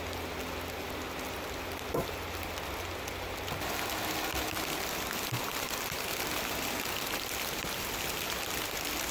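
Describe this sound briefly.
Scattered sharp wooden knocks and clicks as logs are handled.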